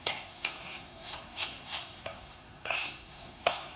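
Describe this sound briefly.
Steel spoon stirring dry fine semolina in a stainless steel bowl.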